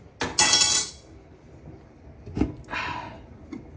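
Aluminium stockpot and its lid being handled and the lid set on: a couple of sharp knocks, then a bright metallic clatter lasting about half a second in the first second, with a single knock and a brief scrape near the end.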